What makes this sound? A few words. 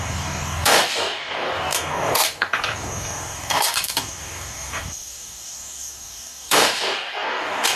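rifle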